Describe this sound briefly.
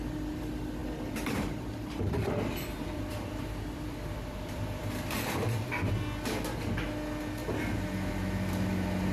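Plastic injection moulding machine running with a steady hydraulic drone.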